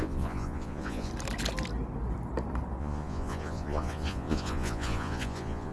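Shallow lake water splashing and trickling as a plastic tray of small fish is tipped and dipped into it at the shoreline, over a steady low rumble with scattered small clicks.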